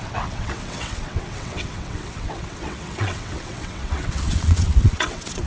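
Great Dane chewing and tugging at a large wooden stick: irregular short clicks and cracks of teeth on wood over a low rumble.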